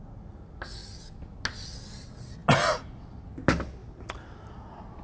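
Chalk scraping on a blackboard in a few short strokes as a box is drawn round an equation, then a short cough about two and a half seconds in and a sharp knock a second later.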